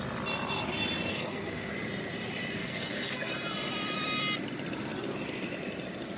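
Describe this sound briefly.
A stream of Simson mopeds and scooters passing one after another, their small two-stroke engines running in a steady, overlapping mix.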